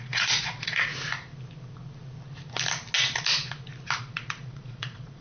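Kitchen shears cutting through a king crab leg's hard shell, making a series of sharp cracks and snips with a lull of about a second and a half in the middle.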